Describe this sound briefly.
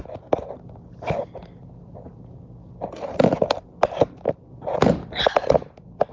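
Handling noise from a phone being picked up and repositioned: irregular knocks, taps and rubbing close to the microphone.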